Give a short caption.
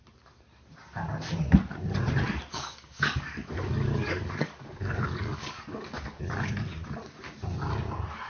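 A French bulldog and a large black dog play-wrestling.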